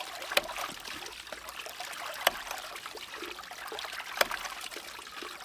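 Hydraulic ram pump's waste valve cycling under water in a half bucket with a cup fitting on top. It gives a sharp clack three times, about every two seconds, as the valve slams shut, over steady trickling and splashing of water.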